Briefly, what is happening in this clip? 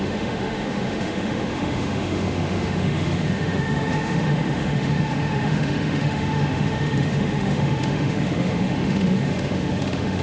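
Electric paint mixer running steadily, its shaft churning a drum of thick white paint, with a continuous motor hum.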